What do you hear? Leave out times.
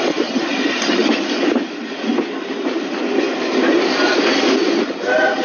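Train carriage running along the line, heard from an open window: a steady rumble of wheels on rail.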